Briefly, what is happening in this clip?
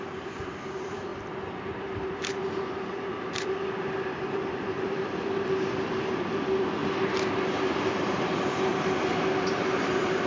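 Freight train behind a twin-section electric locomotive passing below, heard from high above.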